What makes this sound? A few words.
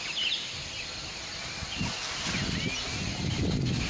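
birds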